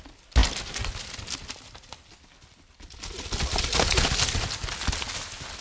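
Downhill mountain bike riding rough trail: a sharp thump less than half a second in as the bike lands, then tyres rolling and clattering over rocks and dirt. The clatter is loudest around the middle as the bike passes close.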